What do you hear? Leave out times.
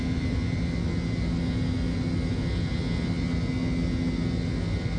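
Jet airliner cabin noise by the wing: the turbofan engine's steady roar, with a low steady hum and a faint high whine.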